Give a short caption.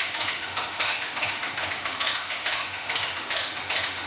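Harley-Davidson Fat Boy's air-cooled Twin Cam 88B V-twin idling steadily through aftermarket exhaust pipes, a loud, rapid pulsing.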